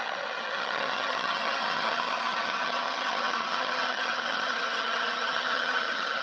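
Hydraulic pump of a 22 kg steel RC Liebherr 956 excavator model whining steadily while the upper structure slews round.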